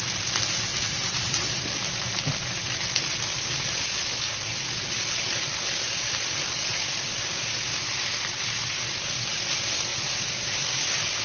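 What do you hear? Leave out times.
Sliced potatoes and vegetables sizzling steadily in hot oil in a non-stick kadhai while being stirred with a wooden spatula, with a few sharp knocks of the spatula against the pan.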